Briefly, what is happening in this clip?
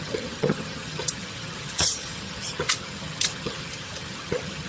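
Screw cap of a plastic Mountain Dew soda bottle being twisted open.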